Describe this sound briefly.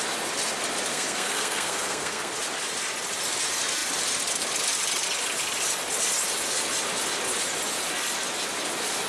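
Freight train rolling past at close range, its empty centerbeam lumber flatcars and boxcars making a steady, loud noise of wheels on rail.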